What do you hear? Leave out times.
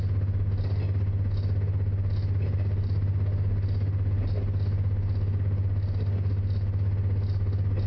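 Diesel railcar running at speed, heard from inside the passenger cabin: a steady low engine drone with the clatter of the train under way.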